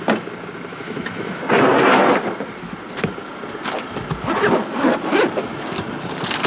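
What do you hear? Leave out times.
Hands rummaging through fishing tackle to swap a worn jig trailer: a scatter of rustles, clicks and scrapes.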